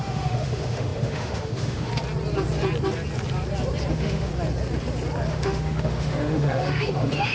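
A vehicle engine running with a steady low rumble, with scattered voices of people around it.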